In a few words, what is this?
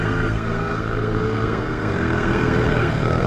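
dirt bike engine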